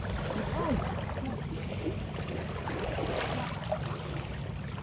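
Small sea waves washing and gurgling over shoreline rocks, a steady wash that swells a little about three seconds in.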